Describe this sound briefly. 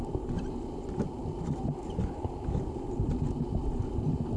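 Wind buffeting the microphone.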